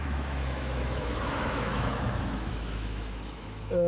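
A car passing by on the road. Its tyre and engine noise swells to its loudest about two seconds in, then fades away.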